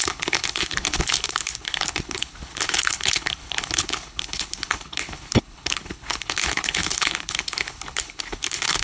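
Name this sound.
plastic bag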